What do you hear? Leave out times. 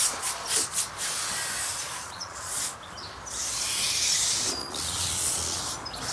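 Bristle brush stroking oil onto a solid-wood drawer front.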